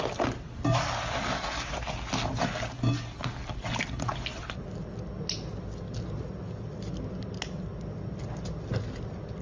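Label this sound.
slime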